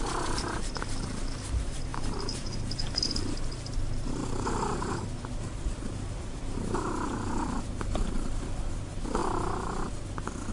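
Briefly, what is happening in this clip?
Domestic cat purring steadily as it is stroked.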